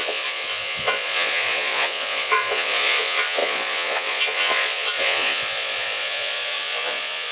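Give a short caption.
Goat meat sizzling in cooking oil in a metal pot as the stewing water boils away, stirred with a wooden spoon that scrapes and clicks against the pot.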